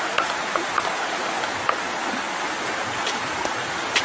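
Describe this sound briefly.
Steady hiss of water with scattered sharp clicks.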